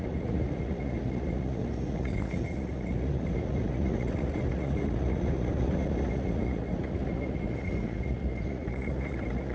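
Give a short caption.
Mountain bike rolling fast down a dry dirt singletrack, heard from a helmet-mounted camera: a steady rumble of tyres and wind on the microphone. A thin, high whine comes and goes over it.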